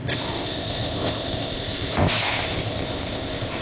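Olive oil sizzling in a hot nonstick frying pan. About two seconds in, the sizzling turns suddenly louder as a piece of marinated wild boar tenderloin is laid into the oil with tongs.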